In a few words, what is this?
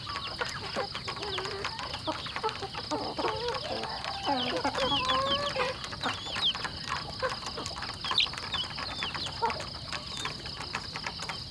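rooster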